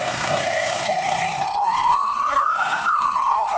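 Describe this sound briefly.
Fire engine siren wailing.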